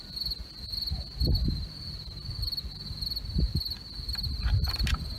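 Crickets chirping in a steady, pulsing high trill, with a low thump about one and a half seconds in and a few faint clicks near the end.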